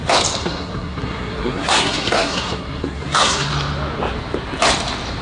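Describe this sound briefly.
Cricket bat striking the ball in practice nets.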